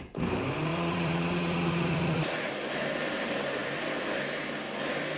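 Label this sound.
blender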